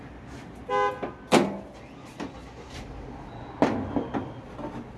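Top panel of a Mabe top-loading washer being handled and set back down onto the cabinet: two sharp knocks, the second followed by a short clatter of smaller knocks. About a second in there is a brief honk-like tone.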